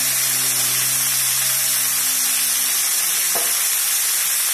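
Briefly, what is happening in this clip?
Wet, freshly washed amaranth (tandulja) leaves dropped into hot oil in a steel kadhai.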